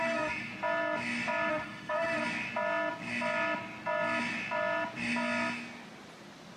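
Car horn honking in a steady rhythm, about two short honks a second, the last one held a little longer, stopping about five and a half seconds in.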